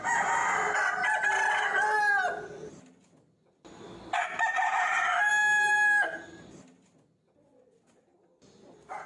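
Rooster crowing: two long crows, each ending in a held note that drops off, with a third crow starting near the end.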